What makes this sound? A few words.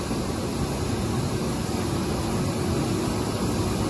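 excavator engine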